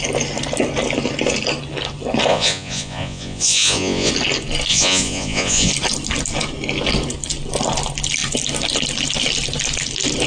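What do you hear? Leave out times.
Close-miked wet eating sounds of spaghetti in tomato sauce: chewing, slurping and lip smacks, with many irregular sharp wet clicks.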